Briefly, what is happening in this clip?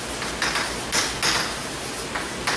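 Chalk writing on a chalkboard: a string of short, irregular taps and brief scratches as the chalk strikes and drags across the board.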